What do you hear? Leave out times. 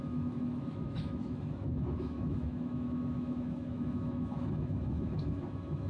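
Passenger train heard from inside the carriage, running at speed: a steady rumble with a steady hum of several tones over it, and a few sharp clicks along the way.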